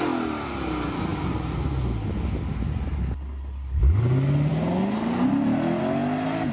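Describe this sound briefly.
Lexus 2UR-GSE 5.0-litre V8, with Yamaha-engineered cylinder heads, blipped again and again at standstill.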